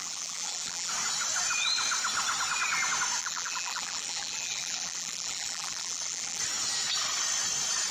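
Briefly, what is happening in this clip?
Outdoor birdsong: short chirps scattered throughout.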